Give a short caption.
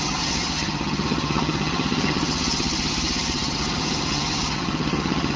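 Small single-cylinder diesel engine running steadily under load, driving a large circular saw blade that rips lengthwise through a log of kembang kantil (white champaca) wood. The high cutting noise rises and falls a few times as the log is pushed through the blade.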